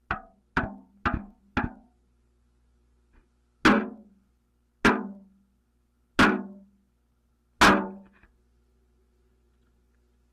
Sound effects > Objects / House appliances
metal can hits
A metal can being hit with my finger at different intensities, recorded with a cheap piezo contact mic, using a cheap amp.